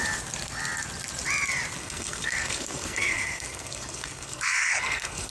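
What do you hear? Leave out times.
A flock of house crows cawing as they feed together: loud, harsh caws at irregular intervals, about a dozen in all, with fainter calls from other crows in between.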